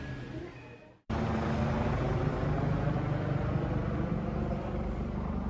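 Steady city traffic rumble, heaviest at the low end, starting abruptly after a moment of dead silence about a second in.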